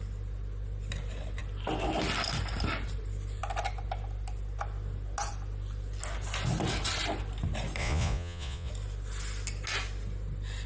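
Handling noise on a small metal control box: a thin tool scraping into a hole in its side and fingers rubbing, with sharp single clicks about halfway through and again near the end, over a low steady electrical hum.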